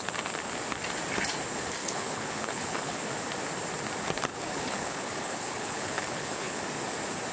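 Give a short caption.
Steady rain falling on the tent canvas and the ground, with scattered light clicks and clinks of aluminium tent poles being handled.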